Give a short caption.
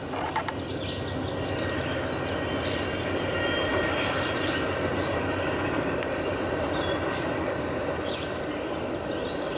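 Amtrak Capitol Limited's bi-level Superliner passenger cars rolling over a steel girder railroad bridge: a steady rumble of wheels on rail that swells.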